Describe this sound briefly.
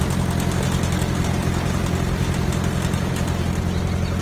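Small old tractor's engine running steadily while driving along a gravel lane.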